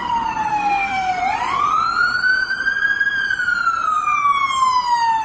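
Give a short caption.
Emergency vehicle siren wailing: its tone falls slowly, sweeps quickly back up and falls again, about two cycles, over street noise.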